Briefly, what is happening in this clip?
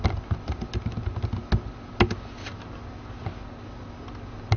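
Computer keyboard typing.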